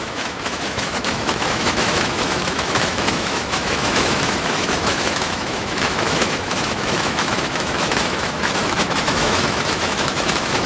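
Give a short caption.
Strong wind gusting against an Octagon Vanta pop-up hub tent, its fabric flapping and rattling in rapid, crackling strokes.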